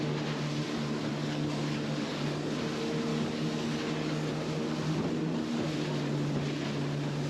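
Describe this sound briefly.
Jet ski engine running under way, a steady engine note with a rush of wind and water.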